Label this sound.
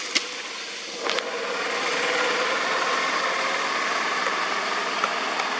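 engine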